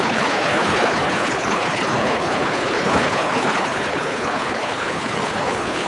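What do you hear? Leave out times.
Ocean surf breaking and washing onto a sandy beach.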